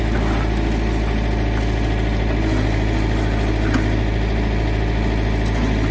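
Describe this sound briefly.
A backhoe's diesel engine runs steadily and loudly at an even speed, with a few faint knocks here and there.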